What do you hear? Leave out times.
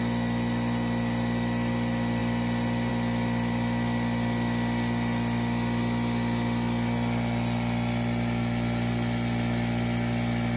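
Craftsman 5 hp oil-free air compressor's electric motor and pump running continuously with a steady hum, not cutting out.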